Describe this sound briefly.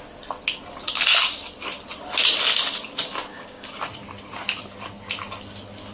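Close-miked eating with the hands: irregular crunches and chewing of rice, curry and crisp sides, with fingers working food on the plates.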